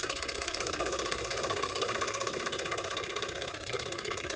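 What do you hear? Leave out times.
Scroll saw cutting dovetail pins in a wooden board: the fast up-and-down blade chattering through the wood.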